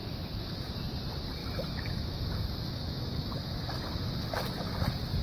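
Water sloshing and lapping in a shallow creek over a steady low rumble, with a few short splashes about four and a half seconds in.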